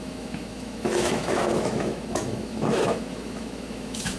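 A few faint scrapes and soft knocks of a metal measuring spoon scooping packed brown sugar from a plastic tub and tipping it into a plastic mixing bowl, with one sharp little tap about two seconds in.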